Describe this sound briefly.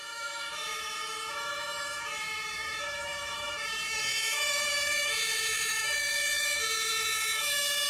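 Emergency vehicle sirens from ambulances and a fire engine driving off with blue lights. First comes a fast, repeating rising-and-falling wail.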